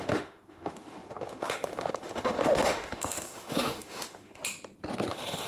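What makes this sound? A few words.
plastic wrap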